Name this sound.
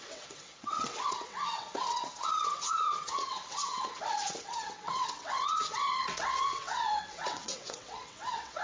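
puppy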